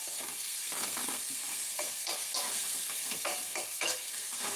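Sliced onions sizzling in hot oil in a stainless steel skillet while a spatula stirs them, with a steady hiss and repeated scrapes and taps of the spatula against the pan.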